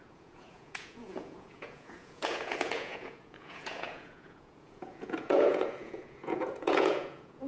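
Coins in hard plastic holders clacking and knocking against the wooden floor and into a small cardboard box: a series of irregular sharp clacks, the loudest a little past halfway.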